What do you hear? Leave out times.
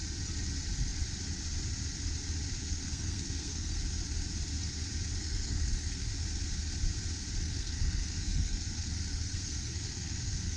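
2001 Chevrolet Silverado 2500's engine idling steadily and smoothly, with no roughness.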